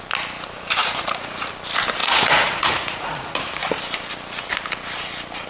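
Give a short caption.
Cardboard product box being opened by hand.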